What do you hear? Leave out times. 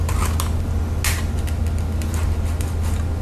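Small clicks and taps from handling plastic paint cups and a plastic paint bottle.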